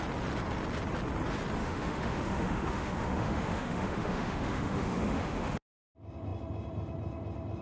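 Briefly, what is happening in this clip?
Broad-gauge passenger train running at speed, heard from an open carriage window: a steady rush of wheel and wind noise.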